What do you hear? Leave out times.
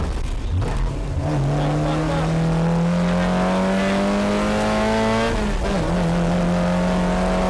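Suzuki Jimny rally car's engine heard from inside the cabin, revving up through the gears.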